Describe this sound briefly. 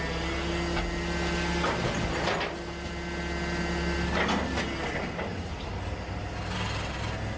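Caterpillar forklift running with a steady whine and low drone as it lifts and tips a steel dumping hopper.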